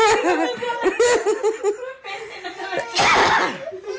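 Women laughing hard, with rapid repeated peals in the first second or so and more laughter after. Near the end comes a loud breathy burst.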